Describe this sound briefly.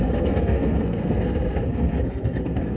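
Skyline Luge gravity cart rolling down the paved track: a steady rumble of its wheels on the surface.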